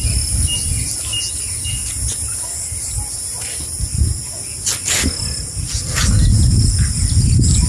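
Steady high-pitched chorus of insects, several shrill tones held at once without a break. A low rumble rises under it near the end.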